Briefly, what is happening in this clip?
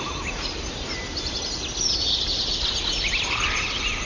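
Several birds chirping and singing, with quick trills and short whistled calls overlapping throughout.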